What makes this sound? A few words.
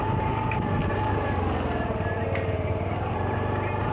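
vehicle engine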